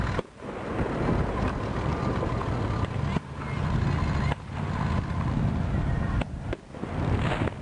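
Fireworks going off over a lake, heard through a heavy low rumble of wind on the microphone; the sound drops out suddenly several times and swells back.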